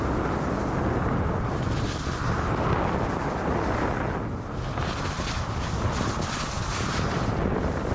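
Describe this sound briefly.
Wind buffeting the microphone while skiing fast downhill.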